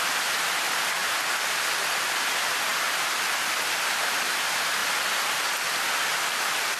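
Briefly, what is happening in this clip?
Steady, even hiss of water with no pauses and a few faint ticks.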